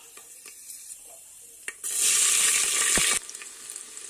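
Hot oil sizzling and crackling with spices in a metal pot, with a metal ladle stirring. About two seconds in, the sizzling turns loud for just over a second, then drops off abruptly to a quieter frying.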